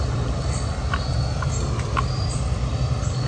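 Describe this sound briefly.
Outdoor ambience: a steady low rumble.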